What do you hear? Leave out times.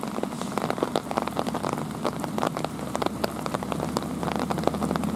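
Steady rain pattering on the road and ground.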